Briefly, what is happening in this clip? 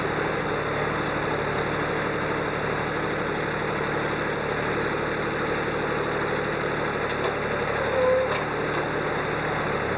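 Mitsubishi MTE2000D compact tractor engine running steadily.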